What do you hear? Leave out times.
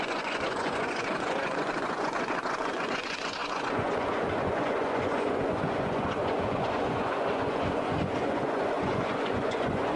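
Passenger train running along the line, its wheels clattering over the rails with a steady rumble.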